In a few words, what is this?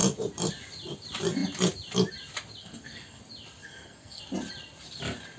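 pig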